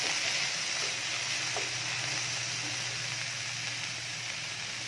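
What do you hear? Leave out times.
Diced onion, capsicum, carrot and tomato sizzling in oil in a nonstick frying pan, with now and then a soft scrape of a wooden spatula stirring them.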